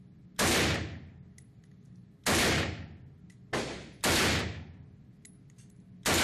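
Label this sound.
rifle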